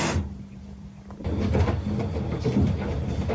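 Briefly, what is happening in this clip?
Electrolux top-loading washing machine early in its wash.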